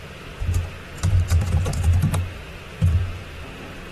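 Typing on a computer keyboard: irregular keystrokes in short quick runs with brief pauses between them, each press a click with a soft thud.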